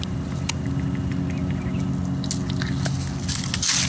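Dog chewing on something hard on the ground: faint crunches and snaps, a few scattered at first, then a quicker run of crunching near the end.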